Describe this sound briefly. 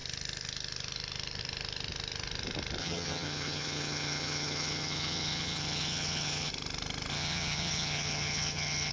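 Gas-engine snowblower running steadily under load while clearing deep snow, with a low chugging engine note and a hiss of thrown snow.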